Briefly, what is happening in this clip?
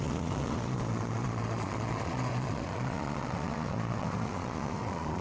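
Road traffic noise on a city street.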